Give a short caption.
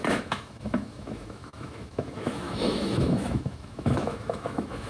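Scissors cutting and scraping along the taped seam of a cardboard box, with sharp snaps and knocks of cardboard.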